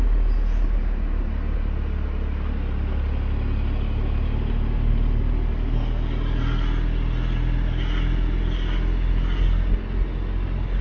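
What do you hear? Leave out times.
Motorcycle engine running while riding, over a steady low rumble.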